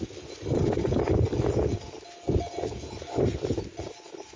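Bells on a grazing goat flock clinking faintly, under a few loud irregular rustling bursts.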